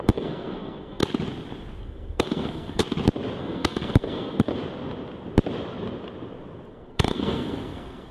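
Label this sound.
firework battery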